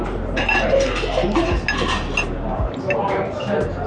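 Table knife and fork clinking and scraping against a plate while cutting food, with several short, sharp clinks.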